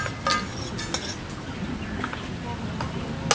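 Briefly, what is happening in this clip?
Metal spatula scraping and clinking against a steel karai as dry-roasted dried red chillies are scraped out onto a steel plate.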